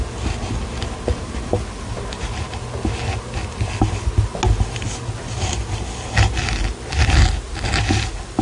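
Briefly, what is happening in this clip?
Soft footsteps with rustling handling noise from a head-mounted camera, as its wearer walks through rooms.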